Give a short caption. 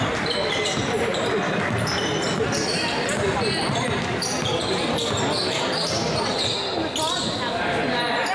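A basketball bouncing on a hardwood gym floor during play, with sharp knocks throughout, over a steady hubbub of voices from players and spectators in a large, echoing gymnasium.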